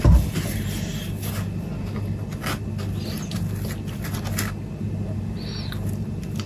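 A dull low thump just after the start, then faint soft scraping and small ticks as a fried doughnut is pressed and turned in a bowl of melted chocolate, over a low steady hum.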